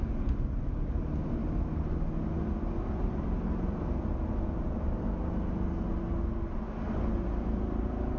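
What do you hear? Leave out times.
Dodge Charger SRT8's Hemi V8 heard from inside the cabin on a track lap, with a steady low road rumble beneath.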